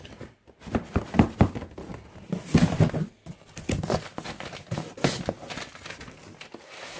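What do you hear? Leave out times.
Cardboard shipping box being handled and turned over.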